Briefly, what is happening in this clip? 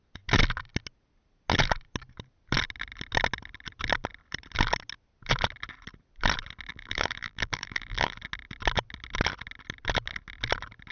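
Underwater clicking and crackling.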